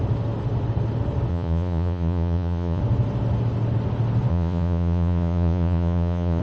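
Steady road noise of a moving car: a low, even drone of engine and tyres on the road with a constant hiss over it.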